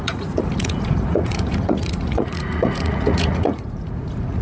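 Sharp metallic clicks of a hand wrench turning and loosening a cast-iron engine block drain plug, about one click every half second, stopping near the end.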